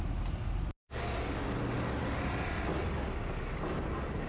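Heavy wind buffeting an action camera's microphone, a dense, steady rumble with no clear tone in it. The sound drops out completely for a moment just over half a second in, then the same rushing rumble resumes.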